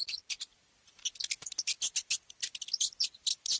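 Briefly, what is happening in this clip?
Mouse squeaking.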